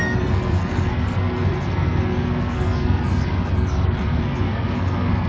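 City street traffic: a steady rumble of idling and passing cars and taxis, with a few faint high squeaks about three seconds in.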